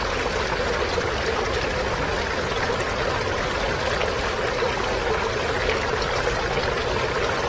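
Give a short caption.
Water running steadily out of a corrugated metal culvert pipe and trickling over rocks in a shallow channel.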